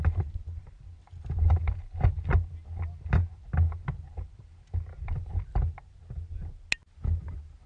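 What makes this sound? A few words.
wind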